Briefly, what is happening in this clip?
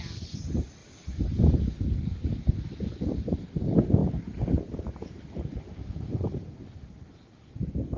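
Wind buffeting the microphone in repeated low gusts, over waves washing against a rock jetty.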